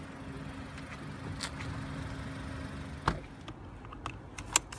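A steady motor-vehicle hum, as of a car idling, that stops abruptly about three seconds in, followed by the rustle and several sharp clicks of a car seat belt being pulled across and buckled, the loudest click about four and a half seconds in.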